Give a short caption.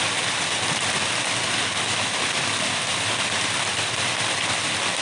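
Light drizzle falling on forest leaves and a muddy trail: a steady hiss with scattered small drop ticks.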